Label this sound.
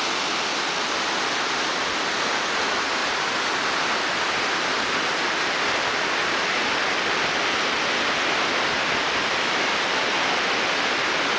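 water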